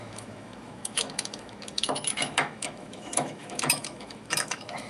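Light metallic clicks and clinks as a small machine vise holding a brass connecting rod is handled and loosened on a milling machine table, several of them ringing briefly.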